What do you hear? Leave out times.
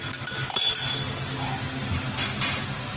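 Metal pestle clinking against a small clear glass mortar of crushed coriander seeds, in short groups of sharp, ringing strikes. A steady low hum runs underneath.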